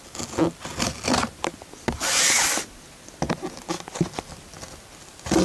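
Cardboard tablet box being handled and worked open: a string of taps, scrapes and rustles, with a short tearing or sliding scrape about one and a half seconds in and a louder clatter near the end.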